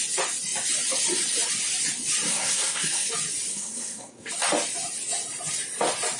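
Whiteboard being wiped clean: a faint, steady rubbing hiss of strokes across the board. It breaks off a little past halfway with a knock, then shorter wiping strokes follow.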